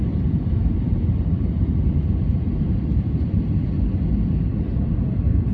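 Steady low rumble of an Airbus A320-family airliner in flight: engine and airflow noise heard inside the cabin.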